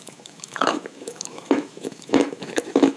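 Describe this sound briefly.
A person biting and chewing crumbly pressed clay, recorded close to the microphone: quick runs of dry crunches and chews.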